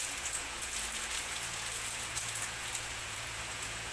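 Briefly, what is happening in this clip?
Packaging crinkling and rustling as it is handled by hand: a run of light crackles.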